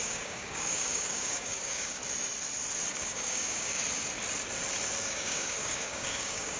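Steady hiss and rumble of running machinery, with a few faint clicks.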